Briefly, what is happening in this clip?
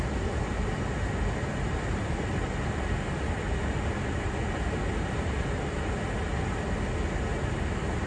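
Airbus A350 at cruise, heard from inside the flight deck: a constant, even rush of airflow noise, heaviest in the low end, with a faint steady whine above it.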